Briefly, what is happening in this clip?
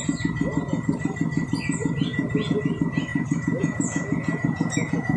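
A small engine running steadily with a fast, even pulse, with a thin steady high tone and scattered short chirps over it.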